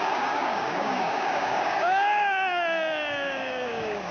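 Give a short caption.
Football stadium crowd noise.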